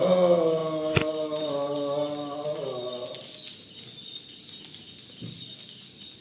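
A man's voice holding one long chanted note of a mantra for about three and a half seconds, dipping slightly at the end, with a sharp click about half a second in; then only low background hiss with faint ticks.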